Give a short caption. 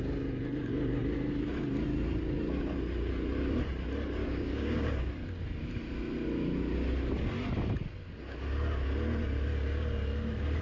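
Yamaha Ténéré 700's 689 cc parallel-twin engine running as the motorcycle is ridden over gravel, the throttle rising and easing off.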